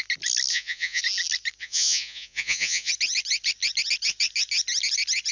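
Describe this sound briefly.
Swiftlets (walet) chattering: a dense, continuous mass of rapid high-pitched twittering chirps, many birds overlapping. This is a swiftlet lure call of the kind played to draw the birds into a nesting house.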